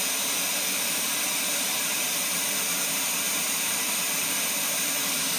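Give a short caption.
Steady broadband test noise, an even hiss spread from low to high pitches, played through a loudspeaker into the room.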